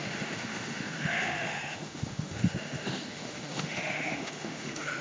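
Flock of White Dorper ewes bleating: a few separate wavering bleats, one about a second in and two more near the end.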